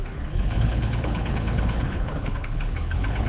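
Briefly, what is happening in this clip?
Engine of an off-road 4x4 running at low revs as it crawls over rock, rising and falling with the throttle.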